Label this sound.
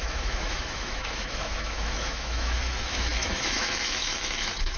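frying food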